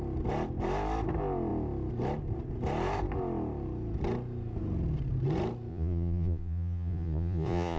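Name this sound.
car exhaust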